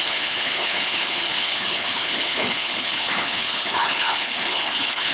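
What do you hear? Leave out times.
Electric hair clippers running steadily, buzzing as they cut hair short on the sides and back of the head.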